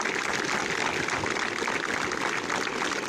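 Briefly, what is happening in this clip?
A crowd of cadets on parade applauding.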